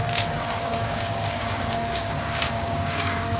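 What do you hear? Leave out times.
Toro Ultra electric leaf blower vac running in vacuum mode, its motor and impeller giving a steady high whine.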